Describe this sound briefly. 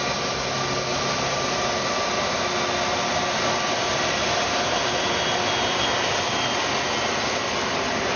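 Tupolev Tu-204-100B's twin PS-90A turbofan engines running at taxi power as the airliner taxis: a steady jet rush with several held whining tones.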